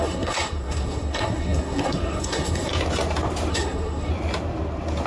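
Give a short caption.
Scattered clicks and knocks of a roller blind headrail being handled and pushed up into its mounting brackets, over a steady low hum.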